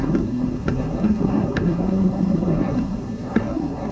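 Stylus tip tapping and clicking on a drawing tablet during handwriting: about half a dozen light, irregularly spaced clicks over a faint low hum of room noise.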